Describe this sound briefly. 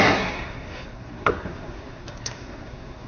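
Cordless drill-driver running in short bursts as it snugs up the jet pump's mounting bolts, with a few clicks of metal hardware in between.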